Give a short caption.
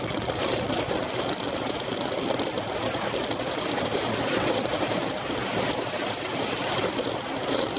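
Riding noise picked up by a camera mounted on a moving road bike: a steady rush of wind and tyres on tarmac, with a fast, continuous rattling buzz from the camera and bike vibrating over the road.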